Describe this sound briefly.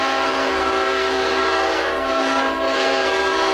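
Leslie RS5TFX five-chime train air horn sounding a loud, steady chord.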